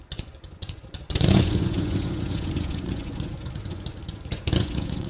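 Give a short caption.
1978 Harley-Davidson Shovelhead V-twin running.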